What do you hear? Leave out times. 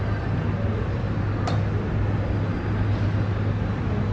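Steady low mechanical hum over a rushing background.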